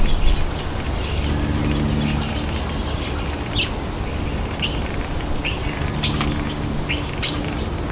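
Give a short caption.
Small songbirds chirping: many short, scattered high chirps and ticks, over a faint low hum.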